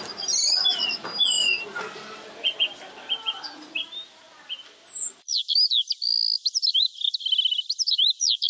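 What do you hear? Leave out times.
Songbirds chirping and singing: many short high chirps, quick slides and rapid trills.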